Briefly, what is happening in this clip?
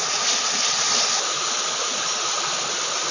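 Shallow stream running over rocks.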